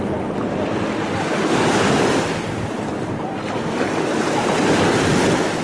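Sea waves washing in the shallows, swelling and easing about every three seconds, with wind buffeting the microphone.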